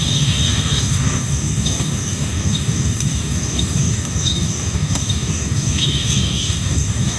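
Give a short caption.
Outdoor ambience of insects trilling steadily.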